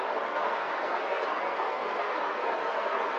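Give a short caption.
Fast-flowing water rushing steadily.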